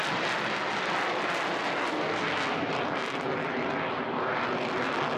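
Eurofighter Typhoon's twin EJ200 turbofans in afterburner as the jet climbs away. The noise is loud and steady, with a fine crackle, and cuts off suddenly at the end.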